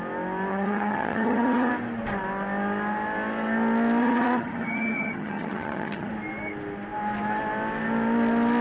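Peugeot 206 rally car's engine heard from inside the cabin, pulling hard at speed with its note climbing in pitch. The note breaks briefly about two seconds in and again near the end, as gears are changed.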